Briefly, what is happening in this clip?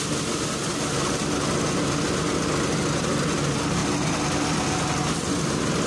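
Engine-driven rice thresher running steadily: the small engine's constant drone under the noisy whirr of the threshing drum as rice stalks are fed in by hand.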